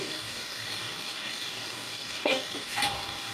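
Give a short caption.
Curry gravy sizzling in a nonstick kadai as it is stirred, just after tamarind water has gone into the fried masala.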